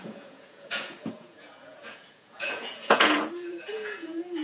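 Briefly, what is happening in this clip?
Small hard objects clinking and knocking as things on a wooden desk are rummaged through by hand, in a string of irregular sharp clicks and clatters.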